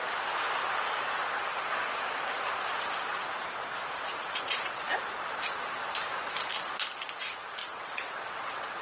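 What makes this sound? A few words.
object handling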